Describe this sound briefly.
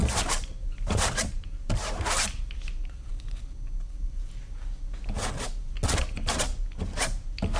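A bristle paintbrush scratching and dabbing paint onto a canvas in runs of quick strokes with short pauses between, over a steady low hum.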